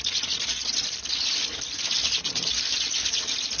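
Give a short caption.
Bat calls: a dense, continuous stream of high squeaks and clicks.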